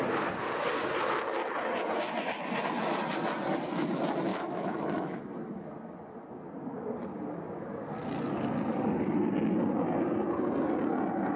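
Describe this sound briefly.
Jet engine roar of four F-16 Fighting Falcons flying in tight formation overhead, falling in pitch as they pass.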